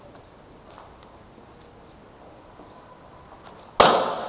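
One sharp, loud bang from gas-powered airsoft gear about four seconds in, ringing on for more than half a second in the bare concrete rooms. Before it, only faint scuffs and ticks.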